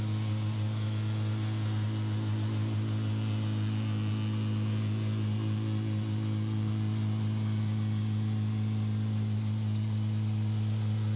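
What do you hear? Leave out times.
Apollo IE's 6.3-litre naturally aspirated V12 idling steadily and loudly at a constant low pitch, with no revs.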